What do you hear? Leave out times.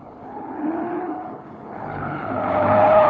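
Porsche Panamera 4S E-Hybrid, twin-turbo V6 plug-in hybrid, driven hard through corners: its engine runs under load while the tyres squeal. It comes in three swelling and fading passes.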